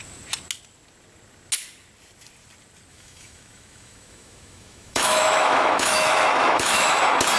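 Glock 43 9mm pistol fired six times in quick succession, starting about four and a half seconds in, each shot about two-thirds of a second apart and echoing. Before it, a few light clicks from handling the gun.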